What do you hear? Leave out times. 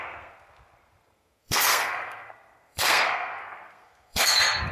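Ruger Charger .22 LR semi-automatic pistol firing about a dozen shots.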